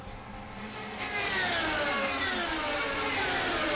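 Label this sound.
race car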